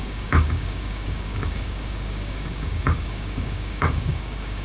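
A few sharp clicks of a screwdriver working a terminal screw on a plastic thermal overload relay as a wire is fastened into the terminal: one about half a second in, two near the end, with fainter ticks between.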